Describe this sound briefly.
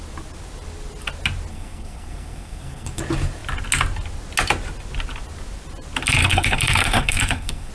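Typing on a computer keyboard: a few scattered key presses.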